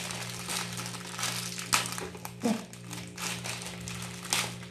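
Crinkling of a small clear plastic bag being handled and pulled open by hand, with a couple of sharper crackles, about two seconds in and near the end.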